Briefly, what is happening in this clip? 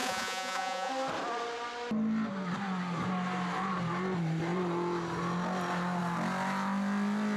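Racing car engines at full throttle, several cars in turn with abrupt cuts between them: revs rising and falling through gear changes.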